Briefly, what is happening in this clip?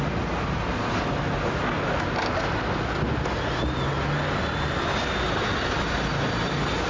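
Steady road traffic with engine hum rising and falling as vehicles pass.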